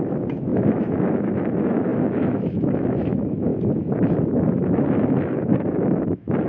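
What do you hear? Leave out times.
Wind buffeting the microphone, a steady rumbling noise, with many short knocks scattered through it.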